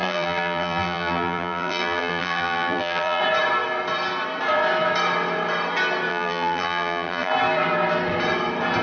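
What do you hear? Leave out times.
Church tower bells swung in full rotation, several bells pealing together in a continuous festive peal of overlapping clangs.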